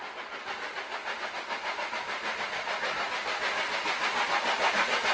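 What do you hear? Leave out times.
Steam locomotive working hard.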